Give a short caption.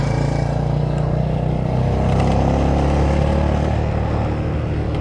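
Motorcycle engine running steadily while riding, with road and wind noise.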